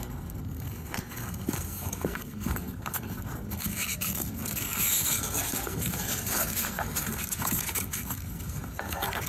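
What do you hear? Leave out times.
Phone box and its packaging being handled and opened: scattered sharp clicks and taps.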